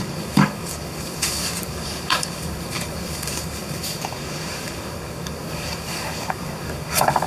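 Plastic paint squeeze bottles being handled and put down on a table: a few sharp knocks, the loudest about half a second in, another a couple of seconds later, and a short cluster of small clicks near the end.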